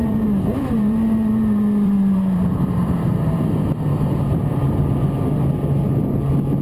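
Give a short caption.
Sport motorcycle engine heard from onboard at track speed, its pitch rising and falling as the bike accelerates and slows.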